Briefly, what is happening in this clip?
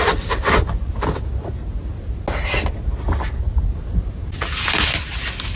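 Paper and packaging being handled by hand: scattered light taps, clicks and rustles.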